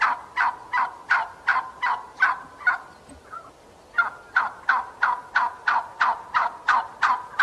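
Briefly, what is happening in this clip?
A turkey calling in long runs of rapid, evenly spaced notes, several bouts separated by short pauses.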